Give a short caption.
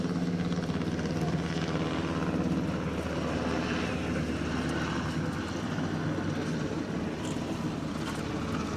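Steady drone of a running engine.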